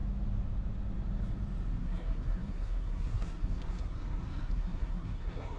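Car cabin noise while driving: a steady low engine hum and road rumble heard through the windshield.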